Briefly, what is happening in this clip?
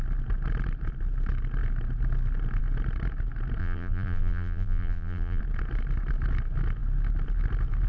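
Off-road vehicle engine running steadily under load while driving through shallow water on a flooded trail, with water splashing around the wheels.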